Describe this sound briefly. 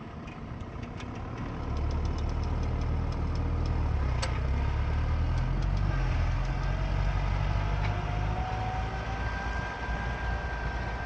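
A vehicle engine running.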